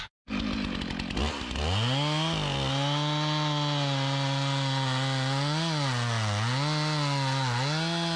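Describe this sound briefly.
Chainsaw revving up and cutting through a log.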